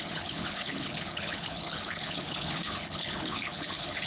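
Kitchen sink faucet running steadily, water splashing over hands being rinsed under it.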